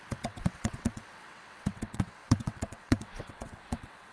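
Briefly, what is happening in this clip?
Typing on a computer keyboard: sharp key clicks in several quick runs with pauses between, over a steady faint hiss.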